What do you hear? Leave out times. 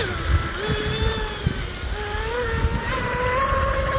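Brushless electric motor of an RC mono-hull speedboat whining at speed across the water.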